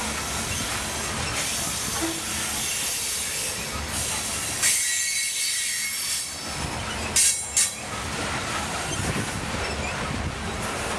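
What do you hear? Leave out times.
Loaded coal hopper cars of a long freight train rolling past, steel wheels rumbling over the rail with high-pitched flange squeal that comes and goes.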